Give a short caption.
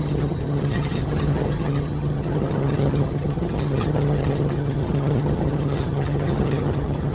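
Electric rack-railway train on the 800 mm gauge Schynige Platte line running downhill.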